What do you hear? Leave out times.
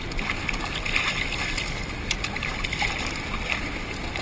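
Kayak paddle blades dipping and splashing with each stroke, with water swishing along the hull.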